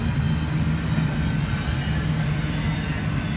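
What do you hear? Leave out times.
Double-stack intermodal freight train rolling past on the near track, a steady low rumble of wheels and cars on the rails.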